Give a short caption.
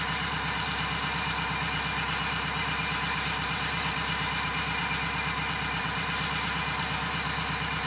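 Ford 6.0 Powerstroke turbodiesel V8 idling steadily at the exhaust tip, warming up after a cold start.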